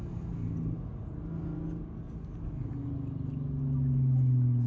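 A 2012 Audi A7's supercharged 3.0-litre V6 running at low city speed, a steady engine and exhaust drone over road noise, swelling louder about four seconds in. It is heard from inside the cabin with the windows down.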